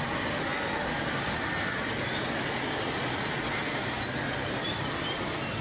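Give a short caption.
Steady noise of urban road traffic.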